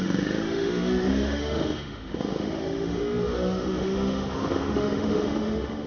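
Yamaha RX-King 135cc two-stroke single-cylinder engine with a stainless 'standar racing' silenced exhaust, accelerating as the motorcycle pulls away. The pitch climbs, drops briefly about two seconds in as it shifts gear, then climbs again.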